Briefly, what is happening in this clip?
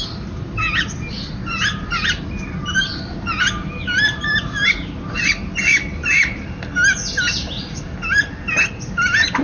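Babblers calling.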